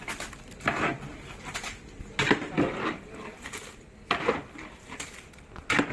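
Metal utensils and pots clattering in a kitchen: an irregular string of sharp knocks and clinks, about two a second, some louder than others.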